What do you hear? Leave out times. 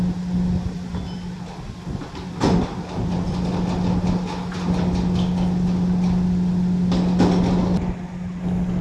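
Heavy diesel engines running, with sharp metal clanks.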